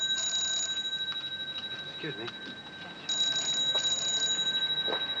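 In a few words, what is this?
telephone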